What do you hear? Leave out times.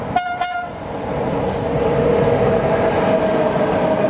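Freight train approaching and passing close by.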